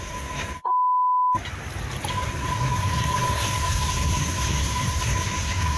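A pure 1 kHz censor bleep about a second in, lasting about two-thirds of a second and blanking out all other sound while it plays. Around it, steady outdoor water and wind noise.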